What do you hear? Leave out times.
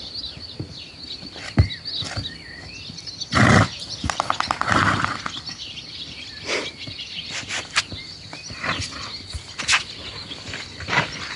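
Horse rolling in sand: soft scattered scrapes and thuds of its body on the ground, broken by a few short loud snorts.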